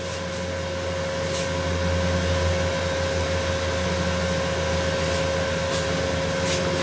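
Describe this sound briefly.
Ford 4.0-litre V6 idling steadily under the open hood, with a low, rapidly pulsing hum. There are a few light clicks.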